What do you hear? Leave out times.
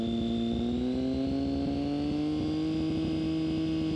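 Triumph Street Triple's three-cylinder engine.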